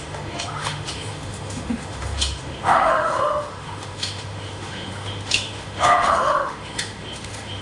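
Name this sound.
animal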